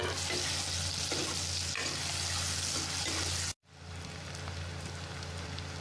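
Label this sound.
frying food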